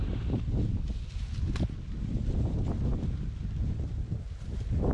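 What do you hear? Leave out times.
Ducks quacking.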